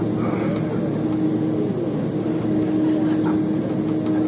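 Steady hum and rumble of an airliner with its engines running before takeoff, with a constant droning tone that dips and glides back about halfway through.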